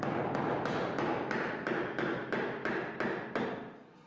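Round wooden mallet striking a chisel driven into the joint under an old wooden cupboard's cornice: about a dozen even blows, about three a second, stopping a little before the end.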